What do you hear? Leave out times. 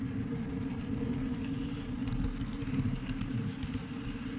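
Ride-on scale train running steadily along its track.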